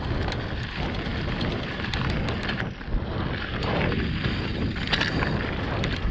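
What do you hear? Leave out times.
Mountain bike ridden over rough ground, with wind rushing on the camera microphone and the bike's frame and parts rattling and knocking over bumps. It turns quieter and more broken.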